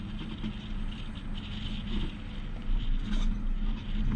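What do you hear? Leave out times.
Road and wind noise of a trailer towed at driving speed, with loose, irregular rattling from the trailer and hitch.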